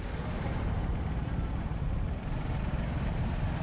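Motorcycle running steadily at riding speed, mixed with wind rushing over the microphone, heard from the back of the moving bike.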